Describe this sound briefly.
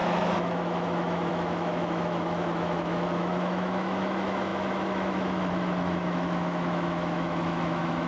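BMW E30 325i Touring's 2.5-litre straight-six held at high, steady revs while the rear wheel spins in a burnout, with a hiss of tyre noise over the engine.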